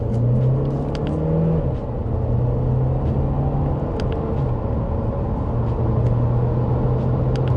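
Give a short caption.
Audi Q2's 1.5 TFSI turbocharged four-cylinder petrol engine pulling under acceleration, heard from inside the cabin. Its pitch climbs.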